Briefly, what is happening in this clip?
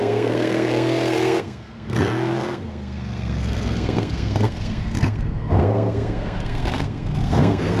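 Monster truck built as a giant quad (ATV) with its engine revving hard.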